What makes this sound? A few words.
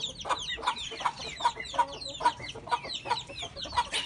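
chicken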